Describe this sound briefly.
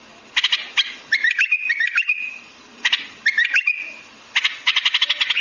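White-eared bulbul singing.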